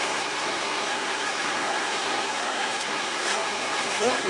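A fan running with a steady whir and a faint high whine held at one pitch.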